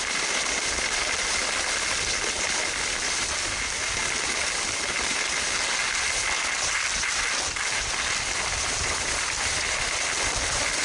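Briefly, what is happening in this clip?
Skis sliding and scraping over groomed snow, mixed with wind rushing and buffeting over an action camera's microphone as the skier moves downhill, making a continuous hiss with a low, fluttering rumble.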